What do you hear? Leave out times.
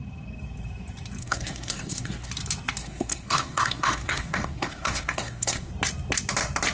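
Half-activated glue slime being stirred with a plastic spoon in a plastic tub.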